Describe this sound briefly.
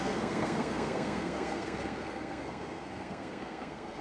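British Rail Class 37 diesel-electric locomotive running past with its engine and its wheels on the rails.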